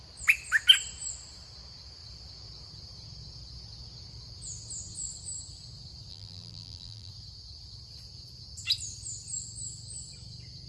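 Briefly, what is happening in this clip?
Birds calling.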